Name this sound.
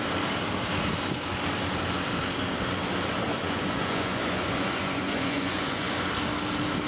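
excavator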